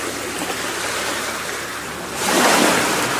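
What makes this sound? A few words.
ocean waves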